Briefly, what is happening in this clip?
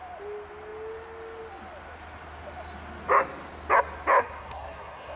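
Sled dogs in a dog yard whining and yipping throughout, with loud sharp barks.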